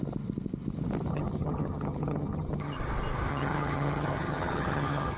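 Bajaj Dominar 400's single-cylinder engine running steadily as the motorcycle rides along.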